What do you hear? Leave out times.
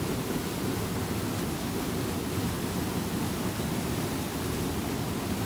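Steady rushing of a fast-flowing mountain stream, an even wash of water noise with no let-up.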